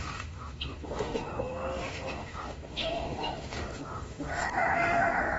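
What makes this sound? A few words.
rooster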